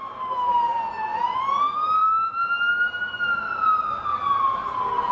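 Emergency vehicle siren on a slow wail, its pitch falling, then rising for about two seconds, then falling again.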